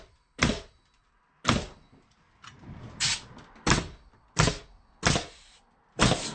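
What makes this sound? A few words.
nail gun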